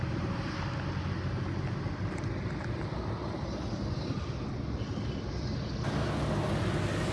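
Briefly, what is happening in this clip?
Steady road and engine noise of a moving car heard from inside the cabin, a continuous low rumble with some wind noise.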